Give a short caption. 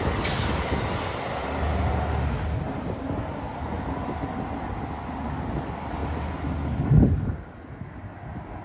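Heavy truck's diesel engine running under load, mixed with road and wind noise.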